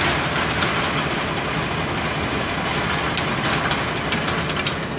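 Truck's diesel engine idling steadily, heard from inside the cab, with a few faint ticks in the second half.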